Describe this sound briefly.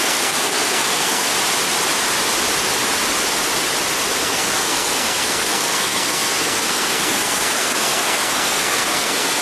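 Water of a cascading waterfall rushing and splashing over boulders: a steady, loud, unbroken rush.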